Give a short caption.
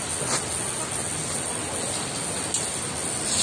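Forest ambience dominated by a steady, high-pitched insect drone. Scattered light rustles and knocks of brush and wood being handled.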